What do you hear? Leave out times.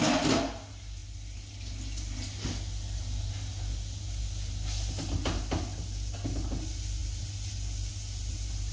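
Diced pancetta sizzling in a frying pan on an induction hob over a steady low hum.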